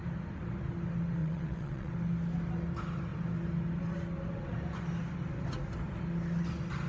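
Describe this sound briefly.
A steady low mechanical hum holding one pitch throughout, with scattered light clicks and knocks.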